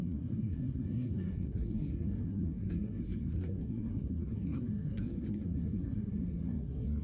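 Steady low rumble of a vehicle heard from inside its cabin, with a few faint clicks.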